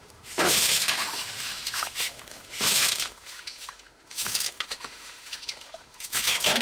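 Water pouring and splashing over sliced mango in a metal bowl and colander, in four separate bursts, with ice cubes clinking among the slices.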